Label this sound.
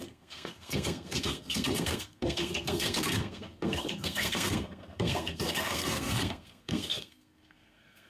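hand plane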